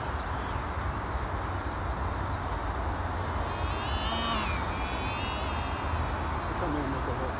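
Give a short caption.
Steady high chirring of crickets.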